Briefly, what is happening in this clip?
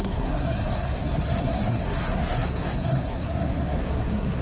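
Small motorcycle engine running steadily at cruising speed while riding, with wind rumble on the microphone.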